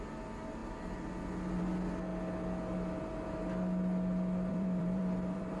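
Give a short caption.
Steady hum of a powered-on Boehringer VDF 400 CM CNC lathe.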